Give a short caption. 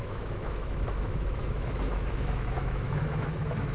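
Classic car engines running as cars pull out and drive past one after another, in several short shots.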